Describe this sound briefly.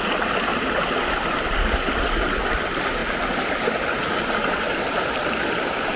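Small rocky creek running over stones: a steady rushing and trickling of water, with a low rumble now and then.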